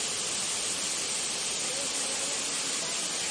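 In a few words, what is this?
hiss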